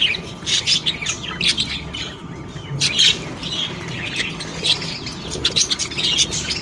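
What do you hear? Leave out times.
Budgerigars chirping: a dense, continuous stream of short high chirps and chatter.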